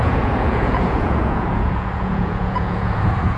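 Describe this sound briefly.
Road traffic running by: passing vehicles' engine hum and tyre noise, with heavier vehicles coming and going several times.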